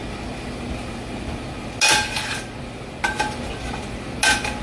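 Kitchen utensils clinking against dishes: a sharp clink with a short ring about two seconds in, then two more over the next two and a half seconds.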